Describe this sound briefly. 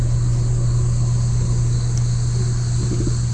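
Insects chirring outside in several steady high tones over a steady low hum.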